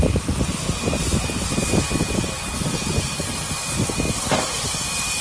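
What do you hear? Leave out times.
Steam locomotive moving slowly in, with a steady hiss of venting steam and irregular low thumps underneath.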